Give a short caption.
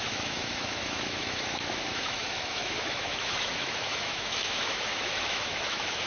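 Floodwater rushing across a road.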